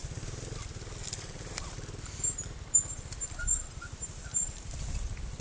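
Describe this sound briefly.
Trial motorcycle engine running at low revs, a steady low chugging, with occasional knocks as the bike crosses rough ground.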